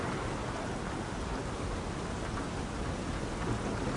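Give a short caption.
Thunderstorm: steady heavy rain with thunder.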